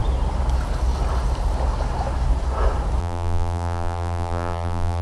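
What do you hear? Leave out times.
Steady low rumble on an action camera's microphone.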